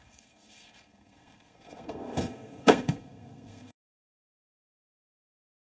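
Handling noise as a metal sheet tray of bun dough is picked up and moved, with a sharp knock about two and a half seconds in and a lighter one right after; the sound then cuts out abruptly.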